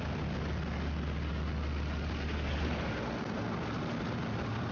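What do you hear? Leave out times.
Busy road traffic: many motorcycles and heavy vehicles, a bus and trucks, passing close by with a steady engine drone.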